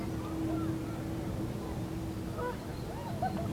La Courneuve, France - Espaces Calmes - Parc Départemental Georges-Valbon